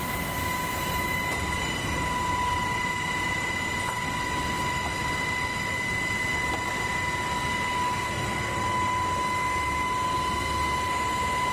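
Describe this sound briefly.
UH-60 Black Hawk helicopter heard from inside the cabin with the door open: a loud, steady drone with a high, unchanging whine over it.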